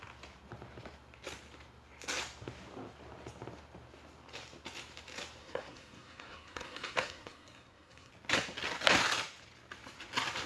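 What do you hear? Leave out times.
A package being handled and opened by hand.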